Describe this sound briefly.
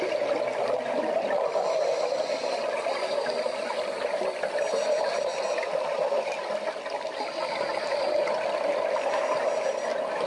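Steady, muffled rush of moving water recorded underwater by the filming camera, with brief faint hisses coming and going.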